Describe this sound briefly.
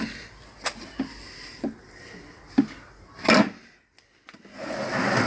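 Film-faced birch plywood drawers in a small van's built-in cabinet sliding out and back in, wood rubbing on wood, each stroke ending in a knock against its stop.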